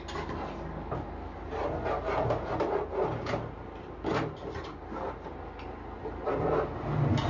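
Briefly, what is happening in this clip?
Wooden spoon scraping and rubbing in a pot of ogbono soup.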